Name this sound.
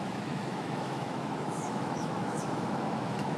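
ambient noise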